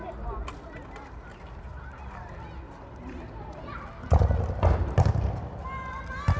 Bindermichl Tunnel, Linz, Austria - Kids kicking footballs around between concrete walls
Lots of evening activity in this park, where basketball, volleyball, mini-football, skateboard pitches have been setup between the concrete wall of this roundabout design.
8 September 2020, 19:11